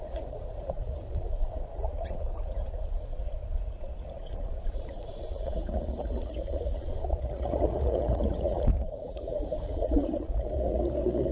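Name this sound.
scuba bubbles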